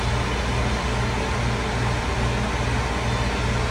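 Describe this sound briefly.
Steady low hum with a faint regular pulse in it and a light hiss above; no other events.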